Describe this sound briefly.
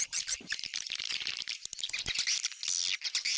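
Swiftlet lure recording: a continuous, dense chorus of high-pitched swiftlet chirps and rapid clicking twitters, played through speakers to call swiftlets in to nest in a swiftlet house.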